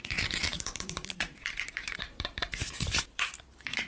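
Fingernails tapping, clicking and scratching on small plastic objects held close to the microphone: a fast run of sharp clicks, thinning out after the first second and a half.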